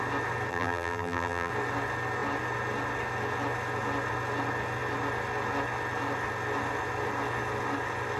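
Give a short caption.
Electric mixer running at a steady speed, mixing the dry ingredients (flour, yeast, sugar and salt) for a yeast dough, with a faint regular beat under its whine.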